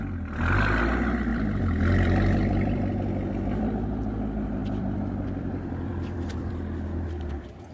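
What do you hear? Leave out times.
Corvette C7 Z06's supercharged 6.2-litre V8 through an Akrapovic exhaust.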